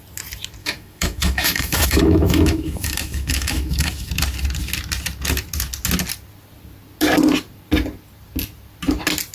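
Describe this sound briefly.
Irregular clicks and taps of hands, a small screwdriver and loose screws and parts knocking against an opened laptop's plastic chassis and metal heatsink.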